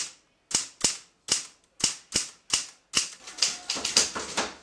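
Manual typewriter keys struck one at a time, about two or three a second. About three and a half seconds in, this gives way to a quick run of knuckle knocks on a door.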